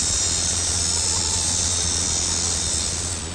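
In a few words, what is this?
bird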